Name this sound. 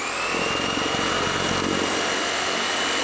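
motor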